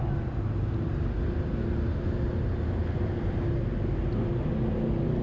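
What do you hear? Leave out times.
Steady rumble of heavy city road traffic: car, bus and truck engines running in slow, congested lanes below.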